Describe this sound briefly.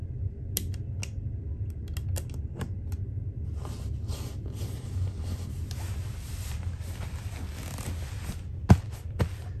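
A steady low hum in the ferry cabin, with occasional small clicks of handling.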